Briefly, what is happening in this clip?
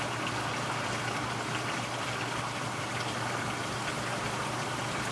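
1949 Maytag AMP automatic washer in its final spin: the motor hums steadily while the pump drains the warm rinse water out of the spinning tub, with a steady rush of swirling water.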